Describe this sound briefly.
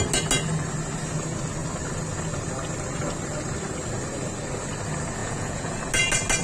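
Metal ladle knocking and clinking against a metal cooking pot while a meat curry is stirred, in four short runs of sharp knocks, over a steady hiss.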